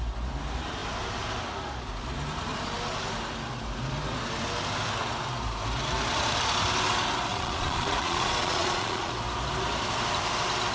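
A 1973 Mercedes 450SLC's 4.5-litre V8 idling, still cold after a fresh start on a borrowed battery. It idles a little unevenly, a roughness that clears once it warms up. It grows louder about halfway through as the open engine bay is approached.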